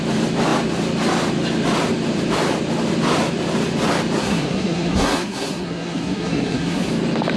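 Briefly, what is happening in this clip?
A stiff-bristled scrub brush on a pole rubbing back and forth over carpet in repeated strokes, agitating pre-spray into the pile, with a few sharp knocks. Under it, a carpet-cleaning machine hums steadily.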